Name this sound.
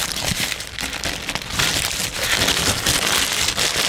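paper wrapper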